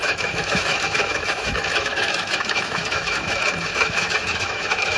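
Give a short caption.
A flock of Zwartbles sheep eating feed from a metal trough: a steady, dense crunching and clicking of many mouths chewing and muzzles working through the feed on the metal.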